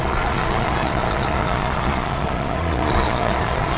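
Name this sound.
truck engine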